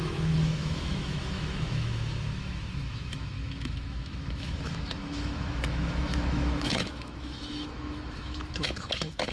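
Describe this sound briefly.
Engine running with a steady low hum.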